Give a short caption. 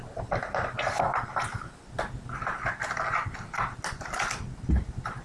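A trading-card hobby box being opened by hand and the foil-wrapped card packs inside handled: irregular rustling, scraping and light tapping of cardboard and foil.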